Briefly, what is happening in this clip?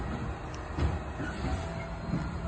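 Engine of a Waste Management recycling truck running with a steady low hum. A few sharp thumps come through.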